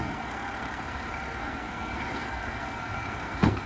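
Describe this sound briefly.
Garbage truck engine running steadily, with occasional sharp clanks and knocks.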